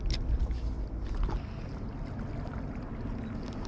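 Wind rumbling on the microphone, strongest in the first second and a half, with a spinning reel being wound in to retrieve a squid jig.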